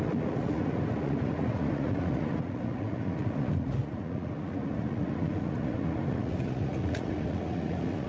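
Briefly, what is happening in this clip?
Steady road and engine rumble inside a moving car.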